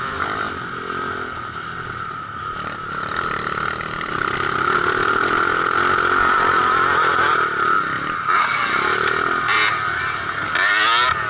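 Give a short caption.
Pit bike engine running as the bike rides a gravel dirt track, heard from a helmet camera, its level swelling and easing with the throttle.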